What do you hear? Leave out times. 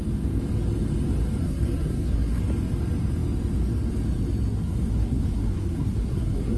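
Steady cabin noise of a Boeing 737-800 descending on approach, heard inside the cabin from a window seat beside the wing: a loud, even low rumble from its CFM56 turbofan engines and the airflow past the fuselage.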